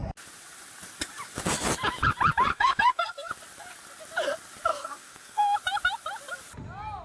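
A person laughing hard in quick repeated bursts over a steady rush of flowing creek water.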